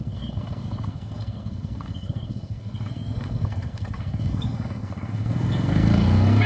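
Small motorcycle engine running as the bike approaches and passes close by. It grows steadily louder, is loudest in the last couple of seconds, and its pitch dips as it goes past.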